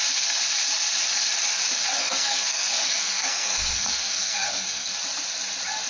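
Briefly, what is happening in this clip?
Tomato purée and green chilli–garlic paste sizzling in hot ghee in a pressure cooker, stirred with a spatula, with faint scrapes against the pot.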